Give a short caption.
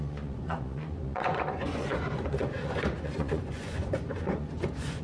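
Hard plastic engine cover of a Duramax 2.8L diesel being set onto the engine and pressed down onto its mounts: a string of irregular plastic knocks and clicks.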